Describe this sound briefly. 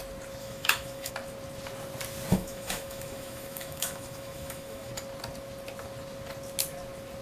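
Scattered light clicks and taps of gloved fingers handling a laptop's plastic memory-compartment cover and its screw, irregularly spaced, over a faint steady hum.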